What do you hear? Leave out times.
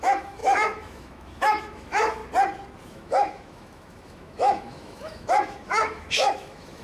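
Jack Russell terrier barking repeatedly at dogs behind a fence: about fourteen short, sharp, high barks at an uneven pace, sometimes two or three in quick succession.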